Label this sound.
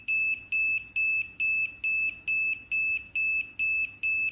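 buzzer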